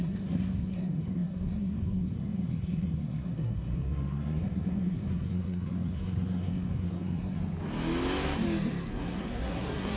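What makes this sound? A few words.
drift car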